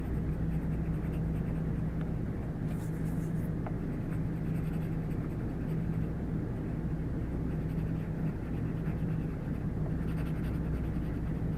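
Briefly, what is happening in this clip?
Pencil shading on a paper worksheet, with light pressure: a steady soft scratching of strokes going back and forth, over a steady low hum.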